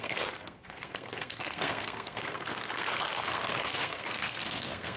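Thin plastic shopping bag rustling and crinkling as it is opened and a hand rummages inside it, loudest a little past the middle and dying down near the end.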